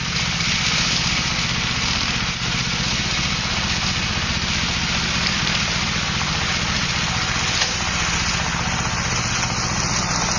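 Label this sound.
mower engine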